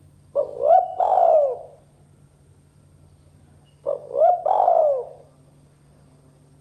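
Spotted dove cooing: two three-note phrases about three seconds apart, each a short coo followed by two longer coos that fall away.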